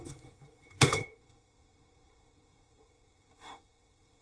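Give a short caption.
Crockery being handled in a small quiet room.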